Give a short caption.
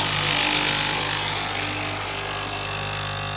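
Breville Barista Pro espresso machine steaming: its pump buzzing steadily under a hiss of steam.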